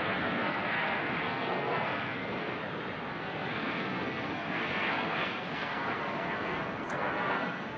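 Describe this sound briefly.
The CFM56-7B jet engines of a Boeing 737-800 on its landing roll, heard from beside the runway as the airliner slows with its spoilers raised.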